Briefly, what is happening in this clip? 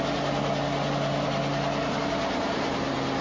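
Small petrol engine driving a forage chopper, running steadily at speed while the machine chops fodder.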